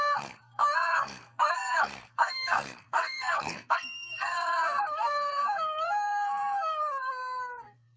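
Rubber chicken toy squeezed by hand: a quick run of short squawks, about two a second, then one long drawn-out squawk of about four seconds that falls in pitch in steps.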